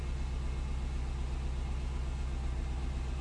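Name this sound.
car engine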